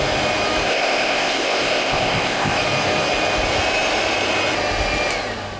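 Electric hand mixer running steadily, its beaters whipping egg yolks and sugar. About five seconds in it is switched off and the motor's whine falls away as it winds down.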